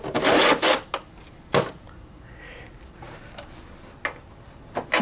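3D-printed PLA model-jet parts being handled: a brief rubbing scrape at the start, one sharp plastic click just under two seconds in, then a few lighter knocks near the end.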